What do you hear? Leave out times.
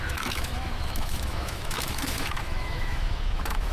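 Zucchini plants being harvested by hand: many short snaps and cracks of stems being broken and leaves rustling, with a few faint bird chirps.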